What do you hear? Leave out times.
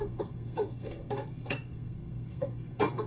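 Wrench working the 1 1/16-inch main bearing cap nuts on an antique hit-and-miss engine: irregular clusters of short metallic clicks and clinks.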